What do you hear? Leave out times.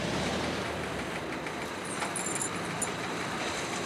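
A steam locomotive running as it approaches, an even noisy sound with a low tone that swells and fades several times.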